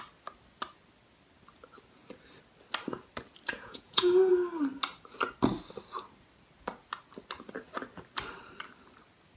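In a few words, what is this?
clicks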